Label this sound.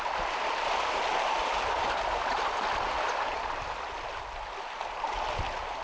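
water lapping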